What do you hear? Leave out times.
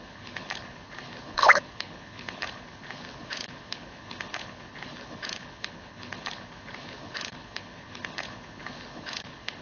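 A budgerigar grinding its beak: faint, irregular little clicks and scrapes, a sign of a sleepy, contented bird settling to rest.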